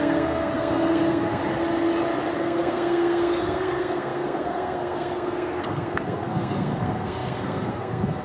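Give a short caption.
Electric commuter train of bilevel coaches running over a bridge and moving away.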